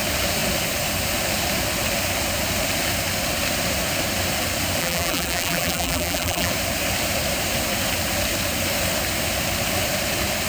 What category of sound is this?
Soundscapes > Urban